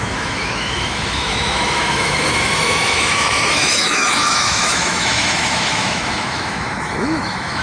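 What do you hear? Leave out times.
Traxxas Stampede radio-controlled monster truck driving on a paved path, its motor whining steadily.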